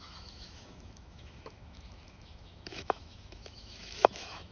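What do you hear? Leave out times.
Knife cutting through a mushroom onto a wooden cutting board.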